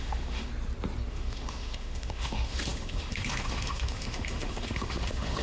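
A black puppy mouthing and licking at a hand rubbing its face, making many small wet clicks and smacks over a steady low rumble.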